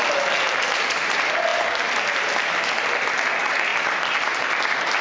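Spectators applauding in a sports hall: steady, dense clapping after a point in a table tennis match.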